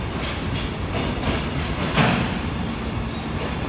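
Freight train passing close by, its empty container flatcars and then hopper wagons rolling over the rail joints with a steady clickety-clack and rumble. A louder clatter comes a little over halfway through.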